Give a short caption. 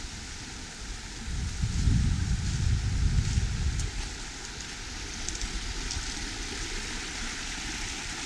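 Small rocky creek rushing over rapids, a steady even hiss of water.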